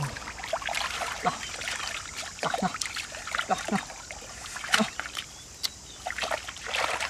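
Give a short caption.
Hands squelching and splashing through thick mud and shallow muddy water while groping for catfish.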